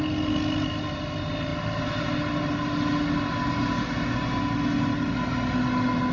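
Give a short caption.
Claas Jaguar 950 self-propelled forage harvester and a tractor working under load. A steady, loud mechanical drone with held humming tones, its pitch shifting slightly now and then.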